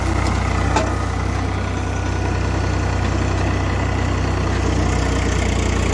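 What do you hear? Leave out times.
Agri King 2055 tractor's diesel engine running steadily at about 1300 rpm, driving a PTO-powered round baler as it picks up straw.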